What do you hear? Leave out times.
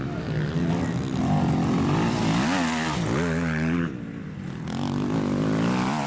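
MX2-class motocross bikes racing past one after another, their engines revving, with the pitch repeatedly rising and falling as riders accelerate and back off.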